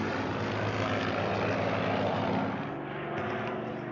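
Supermarine Spitfire flying overhead, its piston engine running steadily and growing a little fainter near the end.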